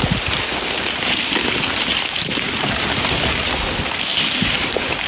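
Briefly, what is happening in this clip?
Footsteps pushing through wet ferns and brush, the foliage rustling and swishing against legs.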